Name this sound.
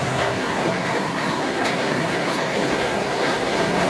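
rain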